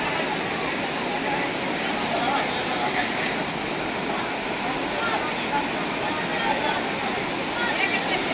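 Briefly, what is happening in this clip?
Floodwater rushing through a street, a steady even flow without a break.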